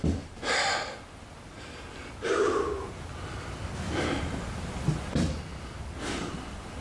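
A man breathing hard after climbing stairs, a loud breath every second and a half or so. A sharp knock comes a little past halfway.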